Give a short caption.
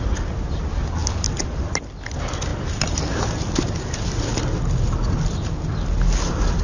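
Bypass secateurs snipping through thin mulberry shoots.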